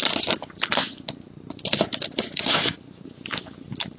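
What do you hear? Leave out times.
Clear plastic card sleeve and rigid toploader rustling, crinkling and clicking as a trading card is handled and sleeved.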